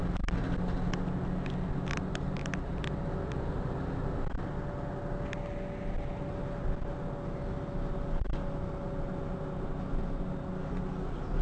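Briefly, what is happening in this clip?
Mercedes-Benz Citaro G C2 articulated bus engine idling steadily while the bus stands at a stop, a constant low hum.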